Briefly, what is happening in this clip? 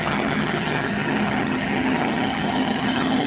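Distant approaching high-hood diesel locomotive: a steady low engine hum and rumble.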